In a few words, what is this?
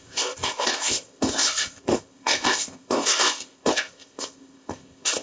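spoon and pan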